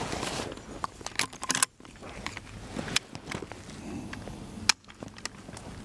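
Rifle being handled with a few sharp metallic clicks from its action, over rustling of clothing and steps on the forest floor.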